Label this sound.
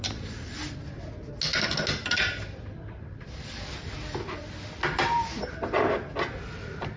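espresso machine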